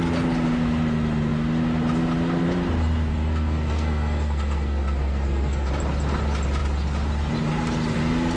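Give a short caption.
Side-by-side UTV engine running under load, its note rising and falling several times with a few sudden jumps in pitch as the throttle is worked, over a heavy low rumble.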